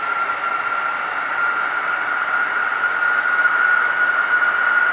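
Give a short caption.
Jet engines of a Boeing 737-800 (CFM56-7B turbofans) running at raised power, a steady high fan whine over a rushing jet noise, blowing snow off the ground behind the aircraft.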